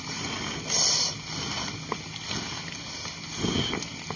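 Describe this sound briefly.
A person blowing hard on smouldering firewood to fan it into flame: breathy puffs of air.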